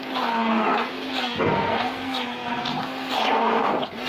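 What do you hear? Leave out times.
Electric immersion hand blender with a stainless-steel shaft running in a bowl of boiled bottle gourd, puréeing the soft, wet pulp. Its motor tone wavers up and down under load.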